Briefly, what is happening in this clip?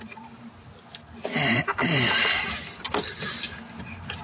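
Scattered clicks, taps and rustles of hands pulling a rubber vacuum line and handling plastic parts in a car's engine bay.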